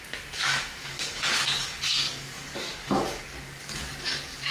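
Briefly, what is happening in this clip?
Kitchenware being handled: a string of about ten short knocks, clacks and rustles.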